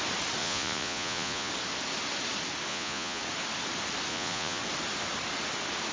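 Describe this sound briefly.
Sea surf.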